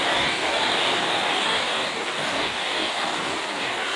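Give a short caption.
Heavy rain pouring down steadily in a rainstorm, a dense even hiss of rain on pavement and foliage.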